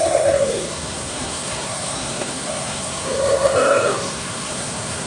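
Steady rush of a waterfall, with short hooting calls that rise and fall over it, a few overlapping near the start and another cluster about three and a half seconds in.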